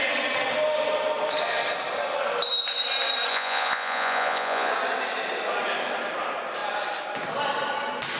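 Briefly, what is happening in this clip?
Basketball game in a large, echoing gym: the ball bouncing on the floor, shoes squeaking, and players' voices calling out.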